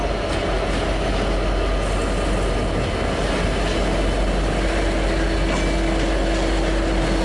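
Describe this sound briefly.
V/Line N-class diesel-electric locomotive and its carriages passing slowly, engine running steadily, with wheels squealing and clicking over the rail joints and points.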